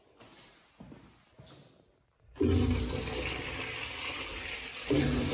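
Urinal flush valves flushing: after a few faint shuffles, a loud rush of water starts suddenly about two and a half seconds in and slowly eases. A second flush surges in about two and a half seconds later.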